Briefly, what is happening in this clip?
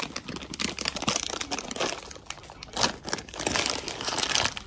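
Clear plastic snack bag crinkling as it is handled and pulled open by hand.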